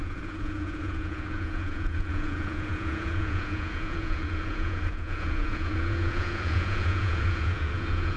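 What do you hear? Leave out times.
Dirt bike engine running at a steady road speed, heard from the rider's helmet with a heavy low rumble.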